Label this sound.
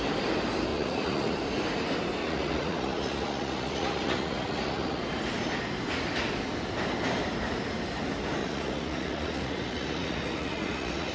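subway train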